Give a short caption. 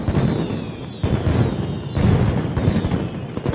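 Mascletà barrage: masclet firecrackers strung on cords exploding in a rapid, unbroken volley, like machine-gun fire, with repeated falling whistles over the bangs.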